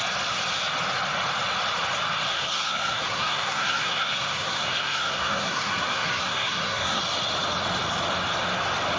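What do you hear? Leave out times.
Airbus H225M Super Cougar helicopter running on the ground with main and tail rotors turning, its twin turboshaft engines giving a steady high whine over the rotor noise.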